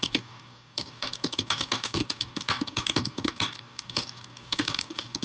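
Typing on a computer keyboard: a fast, uneven run of keystrokes, broken by a short pause about half a second in.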